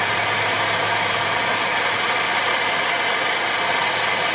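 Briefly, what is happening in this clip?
MAP-Pro gas torch burning with a loud, steady hiss, heating seized lower-unit bolts to free them.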